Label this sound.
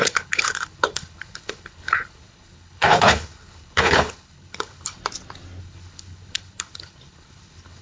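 slime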